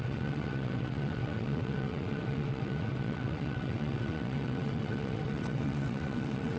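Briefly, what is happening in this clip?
Steady cabin noise of a Boeing 737-800 on approach, heard from a window seat beside its CFM56-7B engine: a low rush of airflow and engine drone with two steady whining tones, one mid and one high.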